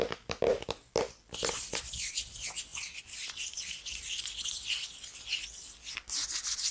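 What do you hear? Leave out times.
Fingertips and nails tapping quickly and lightly on a tablet in a cat-print cover, a dense run of soft taps.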